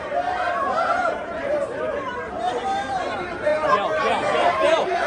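Crowd chatter: many people talking over one another at once, growing louder over the last second or two.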